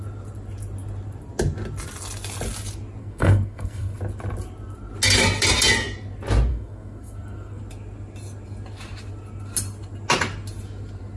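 Kitchenware clinking and knocking as raw ribeye steaks are handled and turned on an enamel plate. The loudest is a quick cluster of sharp clinks about five seconds in, with a brief hiss about one and a half seconds in and a steady low hum underneath.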